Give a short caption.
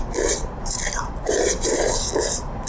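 A person slurping and chewing noodles in broth.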